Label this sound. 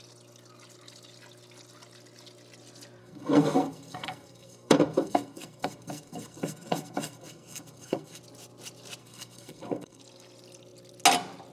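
parts washer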